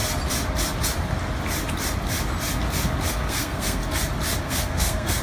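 Hand-held spray bottle squirting a gentle wash over a freshly transplanted scalp after a hair transplant: a rapid run of short hisses, about five a second, over a steady low room hum.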